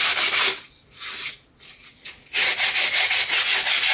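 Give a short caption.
Hand sanding a wooden board with a small piece of ordinary sandpaper.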